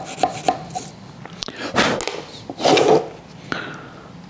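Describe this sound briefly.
Small wire brush scraping in quick, rough strokes inside a single-piston brake caliper's bore. Later, a few sharp metallic clicks and two louder knocks as the caliper is handled in the vise.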